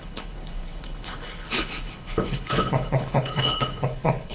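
Someone eating noodles at a table: a run of clicks and clinks of cutlery against a bowl, starting about two seconds in, with some briefly ringing.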